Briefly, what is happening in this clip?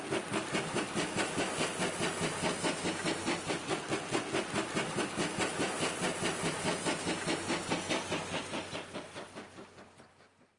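Steam locomotive C12 66, a JNR Class C12 tank engine: a hiss of steam.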